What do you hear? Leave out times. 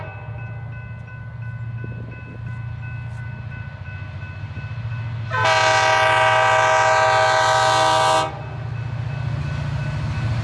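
Wisconsin & Southern freight locomotive sounding its horn in the grade-crossing pattern, long, long, short.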